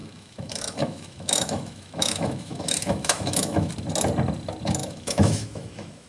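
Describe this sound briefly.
Socket ratchet on an extension clicking in short, uneven swings as a heavy bolt is tightened down.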